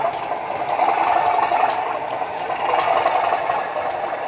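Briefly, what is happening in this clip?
Bachmann Class 37 model's Legomanbiffo DCC sound decoder playing its English Electric V12 diesel working hard (the enthusiasts' "thrash"), heard through the model's small onboard speaker.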